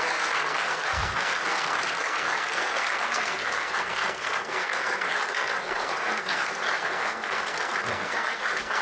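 A full hall audience applauding, steady sustained clapping throughout.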